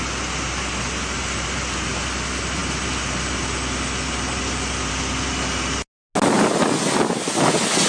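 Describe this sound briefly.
Steady engine and road rumble inside a moving vehicle.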